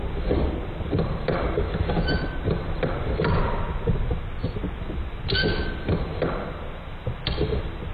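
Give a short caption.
Lego horizontal steam engine model turned slowly by its hand crank.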